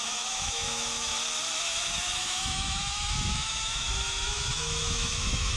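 Zipline trolley pulleys running down the steel cable, a whine rising steadily in pitch as the rider gathers speed. Wind rushes over the microphone, buffeting more heavily from about three seconds in.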